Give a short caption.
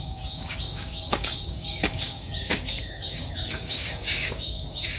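Outdoor insect and bird chorus: a steady high buzz with rapid repeated short chirps. A few sharp clicks break in.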